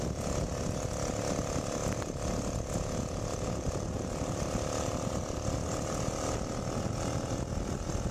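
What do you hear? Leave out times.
Loud, steady engine-like drone over a low rumble, heard from a moving bicycle.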